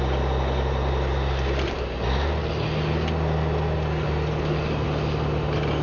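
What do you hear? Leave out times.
1984 Peterbilt 362 cabover's diesel engine pulling an empty trailer through town. The engine note steps up and down as it goes through the gears, with scattered short knocks and rattles.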